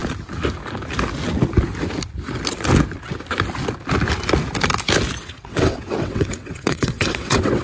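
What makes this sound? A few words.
rustling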